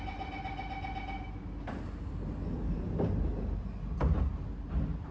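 Door-closing chime on an SMRT C151A metro train, a steady tone lasting about a second and a half. It is followed by the sliding doors closing, with several thuds; the loudest comes about four seconds in.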